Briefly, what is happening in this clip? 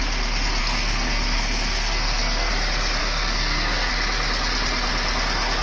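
Robur truck's air-cooled engine idling steadily, heard up close at the open engine bay with its belt-driven cooling fan turning.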